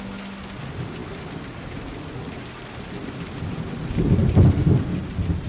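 Steady rain with a low rumble of thunder that swells to its loudest about four to five seconds in.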